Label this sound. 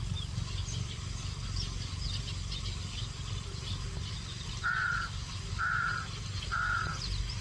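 crow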